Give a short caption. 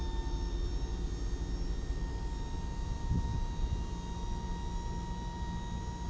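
The tipper body's electric hydraulic pump running to raise the tipping bed of a Ford Transit tipper truck.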